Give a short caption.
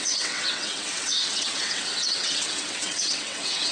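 Birds chirping and calling steadily.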